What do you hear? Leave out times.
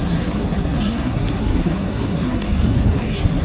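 Steady low rumble of outdoor background noise, with faint short bird chirps now and then.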